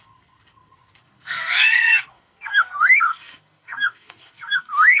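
Black-naped oriole calling: one harsh, nasal mewing call about one and a half seconds in, followed by two fluty whistled phrases that swoop up and down, with a short whistled note between them. A faint, regular ticking sits beneath.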